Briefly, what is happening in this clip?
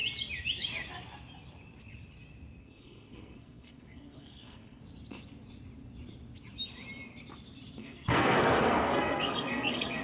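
Small birds chirping in two short clusters of quick rising and falling notes over a faint outdoor background.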